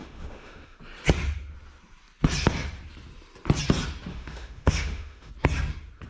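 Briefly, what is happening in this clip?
Boxing-glove strikes landing on Muay Thai pads.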